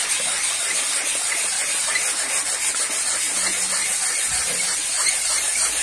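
400-grit wet sandpaper on a sanding block scrubbing in circles over a wet aluminium motor clutch cover: a steady wet rasping hiss.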